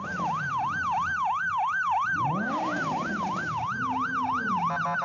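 Police car siren sounding a fast up-and-down yelp, about three sweeps a second, switching to a quicker choppy warble near the end.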